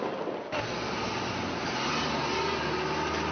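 A loud firecracker bang that rings out for about a second, then a steady low engine drone with noise around it.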